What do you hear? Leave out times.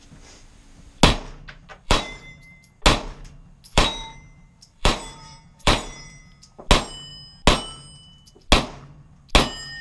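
A shot timer's short start beep.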